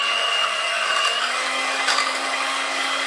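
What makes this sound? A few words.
hand mixer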